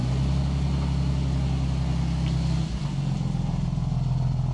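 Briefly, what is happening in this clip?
1946 Dodge truck's flathead six-cylinder engine running and being revved as the truck is driven out.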